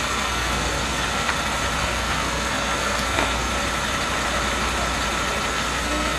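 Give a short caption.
Fire engine's diesel engine idling: a steady low drone with a faint, even whine above it.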